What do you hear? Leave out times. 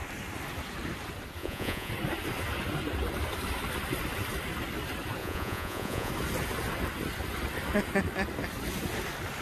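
Small wind-driven waves lapping and breaking on a sandy lake shore, with wind buffeting the microphone.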